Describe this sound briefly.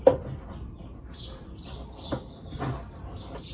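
Three sharp metal clinks of hand tools and parts at a scooter's steering head.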